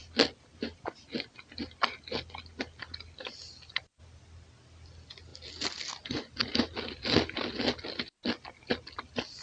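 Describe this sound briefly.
A person biting and chewing crispy roumy-cheese toast.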